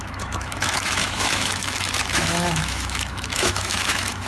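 Clear plastic bag crinkling and rustling while grated coconut is shaken out of it into a pot.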